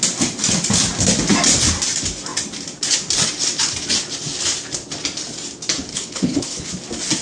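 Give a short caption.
A Saint Bernard puppy and a Shih Tzu play-fighting on a tile floor: rapid scrabbling and clicking of claws and paws on the tiles.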